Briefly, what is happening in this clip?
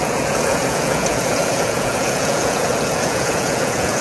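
Steady rushing ambience of an indoor swimming pool hall, like running water, with no distinct events.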